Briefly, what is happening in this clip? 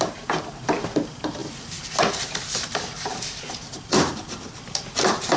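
Hands working a large corrugated engine-bay hose loose and pulling it off: irregular knocks, clicks and handling noise of plastic and rubber, with a few short high squeaks.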